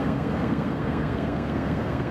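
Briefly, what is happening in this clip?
Airbus A319 passenger cabin noise in flight: the steady rush of air and engine drone with a low hum, unchanging throughout.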